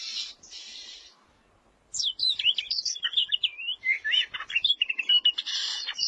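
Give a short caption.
Oriental magpie-robin singing loudly.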